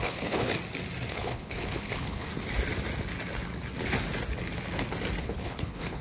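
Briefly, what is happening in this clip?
Plastic wrapping crinkling and rustling as bananas are handled and unwrapped, with many small sharp crackles.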